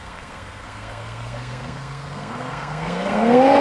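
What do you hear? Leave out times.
A racing car's engine accelerating hard.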